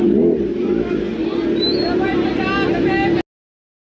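Kawasaki Z900 inline-four running at low revs with one short rev that rises and falls about half a second in, over the chatter of a crowd. The sound cuts off abruptly about three and a half seconds in.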